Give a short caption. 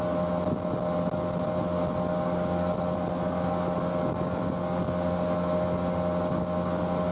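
Towboat motor running steadily at towing speed, with the rush of water and wind buffeting the microphone.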